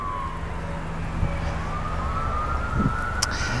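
A siren wailing slowly, falling in pitch and then rising again, heard over a low outdoor rumble.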